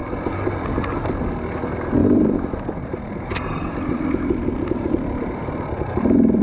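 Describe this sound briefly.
Off-road dirt bike engine revving in repeated short bursts as the throttle is opened and closed, with a few sharp knocks in between.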